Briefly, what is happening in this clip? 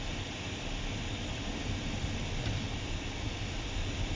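A 2015 Renault Duster driving on a paved road, heard from inside the cabin: a steady rumble and road noise.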